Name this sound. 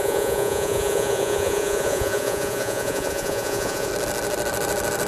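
water pump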